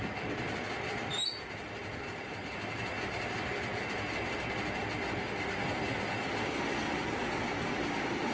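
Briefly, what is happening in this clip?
Metal lathe running, its four-jaw chuck spinning a threaded steel stud, with a steady mechanical rumble and whine.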